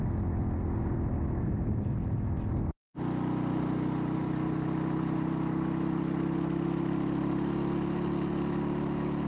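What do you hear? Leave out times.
Motorcycle engine running under load on a steep climb, its pitch rising slowly.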